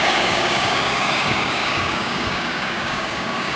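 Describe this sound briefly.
John Deere excavator's diesel engine running under load as its grapple works.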